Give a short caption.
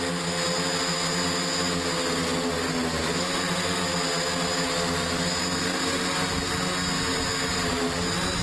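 Octocopter's eight electric motors and propellers buzzing steadily, heard up close from a camera on the frame. The pitch wavers up and down as the throttle changes.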